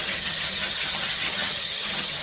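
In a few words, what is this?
running water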